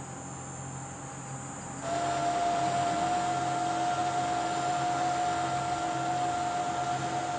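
A steady machine hum and hiss, like an electric motor running. About one and a half seconds in it steps up abruptly into a louder, higher steady whine that holds until the end.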